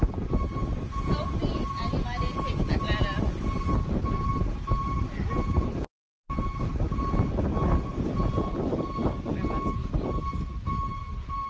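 Loud rumble of a moving train heard from inside the car, with a high tone pulsing steadily about twice a second over it. The sound cuts out for a moment near the middle.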